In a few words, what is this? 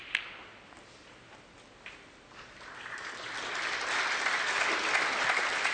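crowd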